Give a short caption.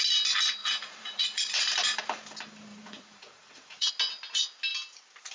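Metal clinking and rattling from chair-assembly hardware: a gold metal chair leg, bolts and an Allen key handled against the seat frame.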